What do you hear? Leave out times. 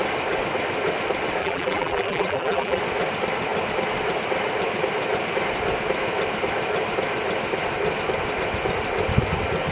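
5 inch gauge live-steam model of a Southern Railway King Arthur class 4-6-0 locomotive running on rollers: a steady clatter of wheels, motion and steam.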